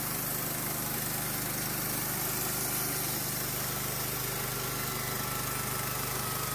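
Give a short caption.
Small gasoline engine of a Clarke portable bandsaw mill running steadily under load while its band blade saws lengthwise through a white pine log.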